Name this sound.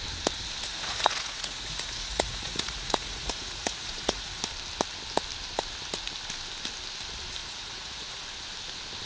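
mortar and pestle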